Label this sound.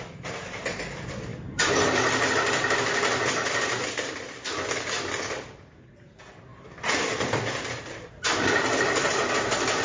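wire mesh machine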